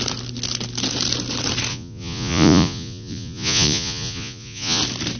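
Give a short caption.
Vacuum cleaner sucking up crunchy dirt and debris: irregular crackling and crunching bursts over the steady low hum of the motor.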